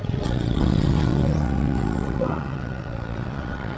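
A motorcycle engine running as it passes on the road, swelling and then fading over about two seconds.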